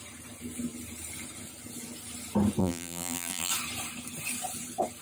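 Green beans tipped and scraped from a bowl into a hot frying pan of onions and tomatoes, over a faint sizzle. Two sharp knocks of the spatula come a little over halfway, then a rustling hiss as the beans are stirred, and a small tap near the end.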